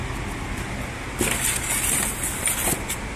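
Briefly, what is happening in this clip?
Cardboard box and polystyrene packing being handled.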